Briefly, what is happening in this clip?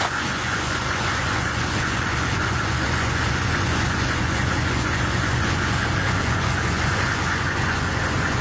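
A fully warmed-up 6.5 L turbo diesel V8 in a 1995 Chevy Silverado idling steadily through a 4-inch straight-piped exhaust, heard close to the tailpipe.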